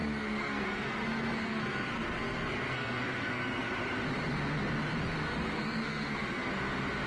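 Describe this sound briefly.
Quadcopter's electric motors and propellers running loudly, heard right at the craft from its onboard camera. It is a steady whine with several tones, the lower pitches rising and falling in slow swells as the throttle changes during the descent.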